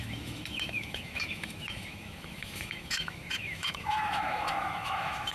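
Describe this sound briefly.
Wooden dowel pushing a lubricated part down inside an air gun's metal pump tube: scattered clicks and knocks of wood on metal.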